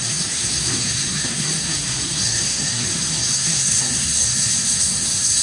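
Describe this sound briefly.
Loaded Herzog ballast hopper cars rolling past on the rails: a steady rumble of wheels on track, with thin high-pitched squealing running over it.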